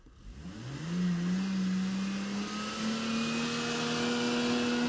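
Car engine revving up quickly about a second in, then held at high revs with the pitch creeping slowly higher.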